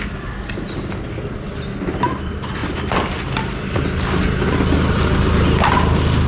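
Badminton rally: several sharp racket hits on the shuttlecock at uneven intervals, the loudest about five and a half seconds in.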